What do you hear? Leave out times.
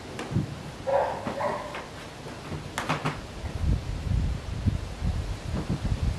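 A man's body moving on a wooden box during a handstand push-up drill.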